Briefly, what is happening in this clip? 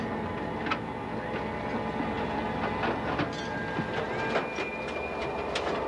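Scrap-yard clatter: repeated clanks and knocks of metal over steady machinery noise.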